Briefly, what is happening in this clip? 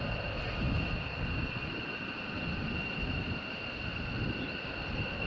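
F-15 fighter jet engines running at ground idle, a steady high-pitched whine over a low rumble.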